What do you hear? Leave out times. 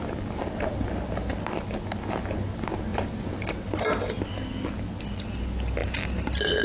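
Close-up mouth sounds of chewing: soft, wet clicks.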